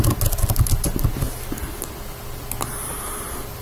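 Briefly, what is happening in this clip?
Computer keyboard typing: key clicks in about three short bursts, with pauses between.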